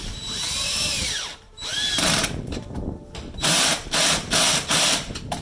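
Cordless drill driving a small lug bolt through a washer into a pickup truck bed's tie-down point, run in short bursts on the trigger. Its whine rises and falls about half a second in, then comes a quick run of loud, short bursts in the last few seconds.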